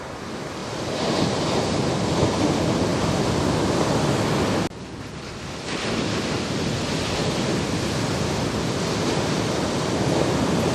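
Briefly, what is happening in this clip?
Ocean waves breaking in the shorebreak.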